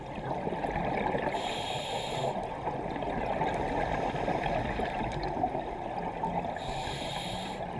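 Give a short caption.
Scuba diver breathing underwater through a regulator.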